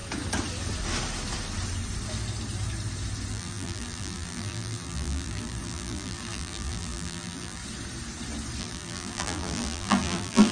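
Water running steadily from a bathroom sink faucet into the basin, with a few light clicks near the end.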